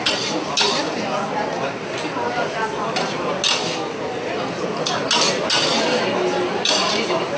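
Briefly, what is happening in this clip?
Metal spatula scraping and clanking against a large aluminium wok while stir-frying noodles, with irregular sharp clinks of metal on metal.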